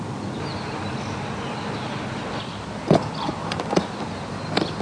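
Clicks from a hand-held case being handled: two sharp clicks about a second apart, with a few fainter clicks between and after them. Before them, about three seconds of faint steady background hiss.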